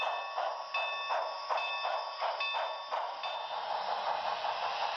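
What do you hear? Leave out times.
Sound of the Paragon3 sound system in an HO scale Broadway Limited C&O L-1 Hudson steam locomotive, played through the model's onboard speaker. A locomotive bell rings in regular strokes over steam chuffs.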